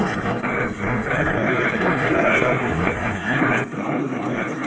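A 1/10-scale RC crawler's 20-turn brushed motor and gears whining, the pitch wavering with the throttle, over the noise of the tyres on dry leaves and stones. Near the end the sound breaks off and gives way to the truck wading through shallow water.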